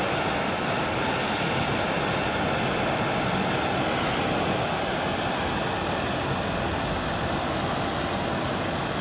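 Hand-held propane torch burning with a steady rushing noise, its flame played into a PVC pipe cast in a concrete wall to heat it until it softens and breaks loose.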